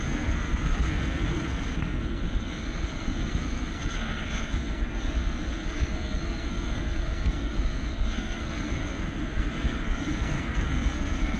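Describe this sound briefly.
Jet ski engine running steadily at cruising speed, with water rushing past the hull.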